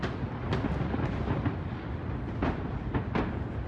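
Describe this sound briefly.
Aerial fireworks display: shells bursting in quick succession, a continuous deep rumble of booms broken by many sharp bangs and crackles.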